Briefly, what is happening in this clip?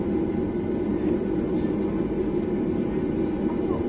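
Cabin noise of a Boeing 737-800 taxiing, heard from inside at a window seat: its CFM56-7B turbofans run at low power, a steady engine noise with faint constant whine tones above it.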